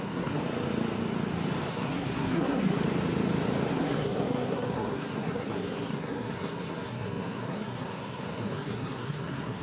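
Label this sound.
vehicle engine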